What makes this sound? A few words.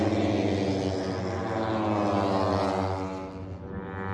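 motorcycle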